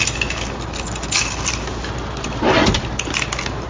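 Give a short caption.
Hands handling a shrink-wrapped cardboard laptop box: scattered light clicks and taps on the box and its plastic wrap.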